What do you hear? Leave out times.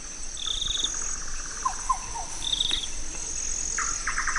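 Night chorus of insects and frogs in tropical forest: a steady high cricket trill under repeated short high chirps.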